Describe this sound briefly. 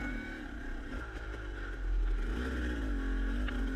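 SmartCarb-equipped KTM dirt bike engine revving up and down again and again under load while climbing a steep, rocky trail, with the clatter and scrape of the bike over rocks.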